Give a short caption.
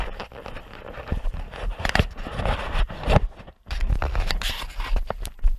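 Footsteps walking quickly through dry pasture grass: irregular crunching, scraping and rustling close by, with low thumps from the footfalls.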